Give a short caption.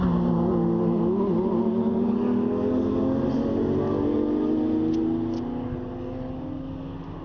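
Race cars passing on the circuit one after another, their engines revving and changing pitch as they go by and accelerate away.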